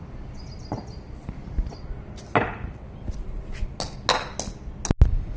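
A string of sharp knocks: a tennis ball bouncing on a concrete rooftop and being hit with a cricket bat. The loudest, sharpest crack comes a little over four and a half seconds in.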